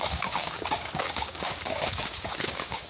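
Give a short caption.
Horses' hooves clip-clopping at a walk on a dirt track, a steady run of strikes.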